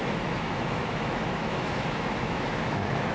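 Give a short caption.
Steady room noise: an even hiss with a low hum underneath, like an air conditioner or fan running, with no distinct events.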